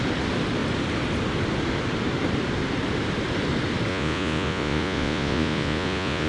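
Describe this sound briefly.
Steady rush of water spilling through a dam's spillway gates and churning below.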